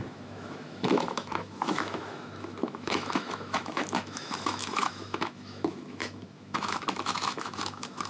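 Plastic cat-treat pouch crinkling and rustling as it is handled, in irregular crackly bursts, busiest over the last few seconds.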